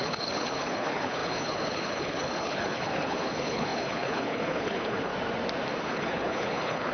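Loud, steady din of a busy airport arrivals hall, with indistinct voices mixed in.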